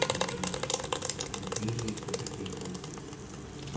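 A spoon pressing and stirring cooked tomato pulp through a fine mesh strainer: wet squelching with quick scraping clicks, busiest in the first two seconds and thinning after. This is the straining step of homemade tomato ketchup.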